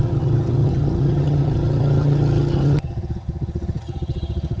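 Motorcycle engine running steadily under way, then about three seconds in dropping abruptly to a slow, lumpy idle as the bike rolls to a stop. A short high-pitched squeak sounds at the very end.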